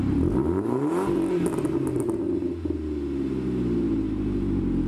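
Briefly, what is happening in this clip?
Saab 9-3 Viggen's turbocharged 2.3-litre four-cylinder running through a Saab-Sport stainless exhaust with a 3-inch downpipe.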